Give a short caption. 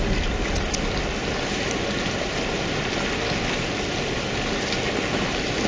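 Steady wash of open lake water moving at the ice edge.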